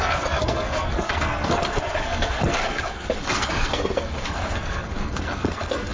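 Covered xylophone and other front-ensemble gear being rolled over a track, with a steady low rumble of wheels and scattered irregular knocks and rattles from the frame and equipment.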